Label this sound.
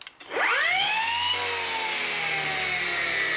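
grass trimmer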